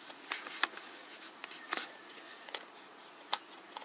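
Handling noise of an aluminium soda can and a small glue tube on a wooden board: light clicks and taps, a quick cluster at the start, then single clicks about once a second.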